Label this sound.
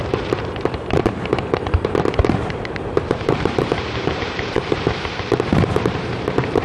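fireworks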